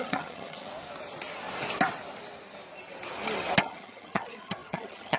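Badminton rally: sharp racket-on-shuttlecock hits, the loudest about two seconds in and just before four seconds, followed by a quick run of smaller clicks and shoe squeaks on the court, over a steady murmur of crowd voices.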